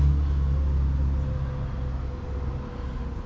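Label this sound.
vehicle engine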